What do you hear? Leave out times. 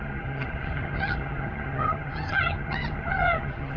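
Snow goose calls.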